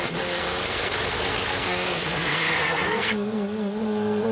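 Volkswagen Gol drag car launching off the line: the engine held at steady high revs gives way, about a third of a second in, to a loud burst of tyre spin and hard acceleration lasting about three seconds. Near the end a steady held engine note takes over.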